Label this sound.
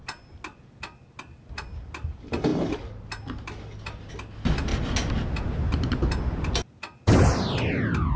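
clock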